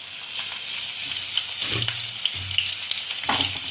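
Hot oil sizzling and crackling in a kadhai as boiled potatoes are set into it one at a time, with a few soft thuds about halfway through and near the end as each potato goes in.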